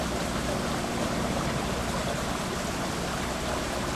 Wedgewood St, Burnaby, BC, Canada - Early July morning. A bird, some planes, and a dog.